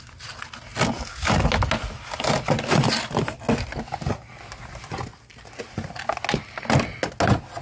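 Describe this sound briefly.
Cardboard box and clear plastic packaging being handled and pulled open: irregular rustling, crinkling and tearing with scattered sharp cracks.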